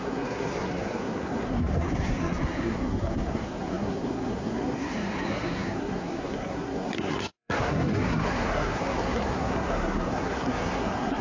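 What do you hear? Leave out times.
Vintage EMD diesel locomotive idling at a distance, a steady low rumble under wind noise on the microphone, with a few louder gusts.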